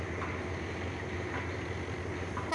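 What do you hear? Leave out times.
Diesel locomotive running steadily with a low rumble.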